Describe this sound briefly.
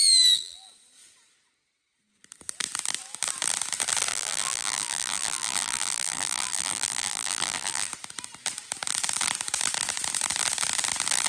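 Consumer ground fountain fireworks spraying sparks with a dense, continuous crackle.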